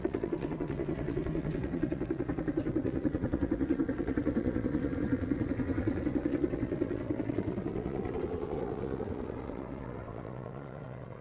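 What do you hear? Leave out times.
Light helicopter running, its rotor blades chopping fast and steadily.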